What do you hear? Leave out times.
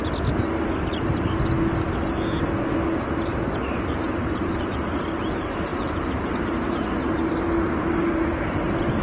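Airbus A320neo's Pratt & Whitney PW1100G geared turbofan engines running as the airliner moves along the ground.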